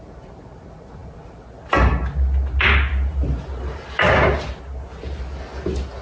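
A pool shot: the sharp click of the cue tip striking the cue ball, a ball-on-ball clack about a second later, then another loud knock over a second after that, all over a low rolling rumble of balls running on the table bed that fades into a few faint clicks.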